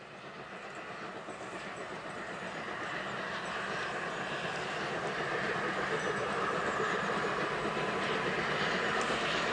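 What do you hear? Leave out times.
Two SBB C 5/6 'Elefant' 2-10-0 compound steam locomotives double-heading a train, working steam with their exhaust chuffing running together.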